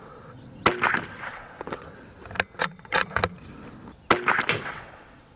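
Two shots from a RETAY Hunter .22 LR rifle, about three and a half seconds apart, each followed by a short echo, with a quick run of clicks between them.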